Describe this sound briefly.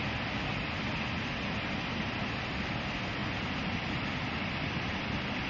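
Whitewater river rapids rushing steadily, the water pouring through a foaming standing wave.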